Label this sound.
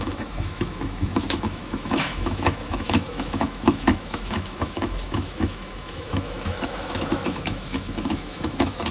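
hand tools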